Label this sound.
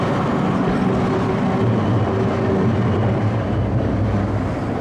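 tram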